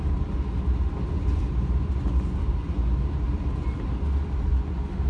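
A JNR 185 series electric train running, heard from inside the carriage: a steady low rumble of wheels on rail with a faint steady hum above it.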